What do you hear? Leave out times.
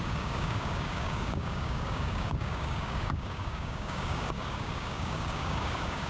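Strong gusty tropical-storm wind buffeting the microphone, a steady rushing noise with heavy low rumble.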